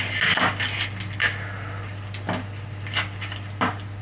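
Light clicks and taps of quadcopter wiring, motors and plastic connectors being picked up and shifted on a plastic cutting mat: a small cluster of clicks about half a second in, then a few scattered single ticks.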